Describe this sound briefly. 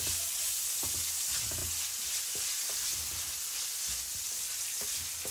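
Chopped onion frying in oil in a nonstick pan, stirred with a wooden spatula that scrapes and clicks against the pan.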